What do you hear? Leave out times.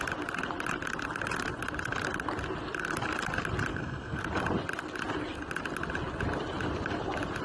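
Mountain bike rolling over a rough dirt and gravel trail: tyres crunching and the bike rattling over bumps.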